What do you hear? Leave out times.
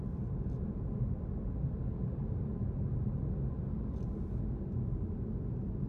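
Steady low rumble of road and engine noise inside a moving car's cabin, with a few faint clicks along the way.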